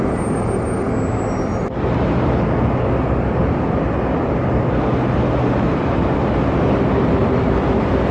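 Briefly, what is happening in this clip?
Steady urban traffic noise: a dense rumble of road vehicles.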